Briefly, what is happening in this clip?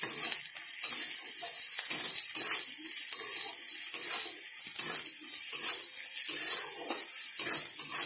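A spatula repeatedly scraping and knocking against a pan as chopped onion, garlic, ginger and green chilli are stir-fried in oil with salt and turmeric, over a steady sizzle.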